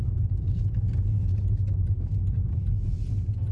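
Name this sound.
car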